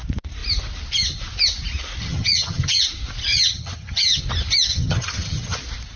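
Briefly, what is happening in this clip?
A bird calling repeatedly outdoors.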